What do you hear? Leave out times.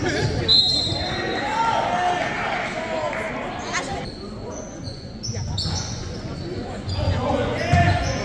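Youth basketball game in a large gym: the ball dribbling and bouncing on the hardwood court in short repeated thuds, with players and spectators calling out, echoing in the hall.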